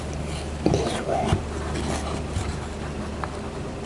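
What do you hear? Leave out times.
Cord rustling and sliding against itself as it is worked through a Turk's head knot by hand.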